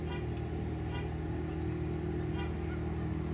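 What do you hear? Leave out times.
Motorboat engine running with a steady low hum across the water.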